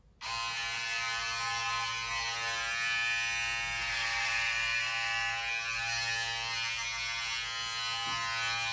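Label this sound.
hair clippers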